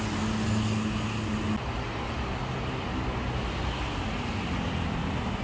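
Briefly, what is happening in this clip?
Busy road traffic: cars and motor scooters running past in a steady drone of engines and tyres.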